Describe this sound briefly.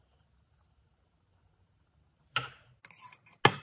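A knock and a few light clicks.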